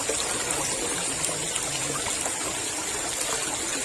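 Shallow river water trickling steadily over stones, with a steady high-pitched hiss above it.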